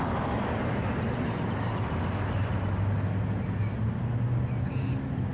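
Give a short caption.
A steady low hum under outdoor background noise.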